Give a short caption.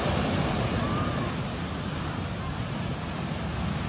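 Heavy ocean surf washing over the shore, with wind rumbling on the phone's microphone.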